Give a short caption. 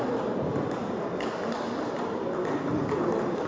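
Table tennis rally.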